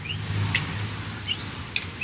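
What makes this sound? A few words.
bird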